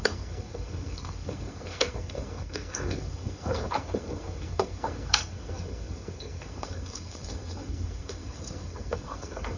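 Close-miked chewing of rice and chicken curry, with scattered wet smacks and clicks from the mouth over a steady low hum.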